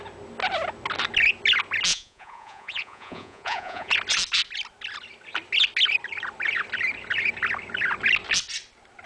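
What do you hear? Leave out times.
Pet budgerigars warbling and chattering: a fast, jumbled run of chirps, clicks and squeaks in bursts broken by short pauses.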